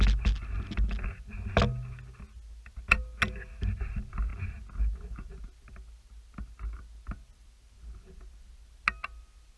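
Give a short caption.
Muffled rubbing and bumping handling noise from a GoPro mounted on a bow as the bow is moved.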